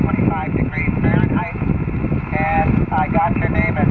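A man's voice received over single-sideband on a ham radio transceiver's speaker: narrow and tinny, weak but clear, with band hiss and a low rumble underneath.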